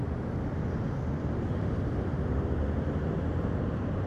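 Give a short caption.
Steady road traffic noise from cars and trucks driving through a busy intersection, a low, even rumble with no single event standing out.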